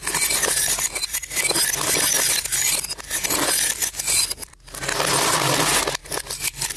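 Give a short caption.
Glass marbles clattering and clinking down the bars of a toy xylophone into a plastic tub.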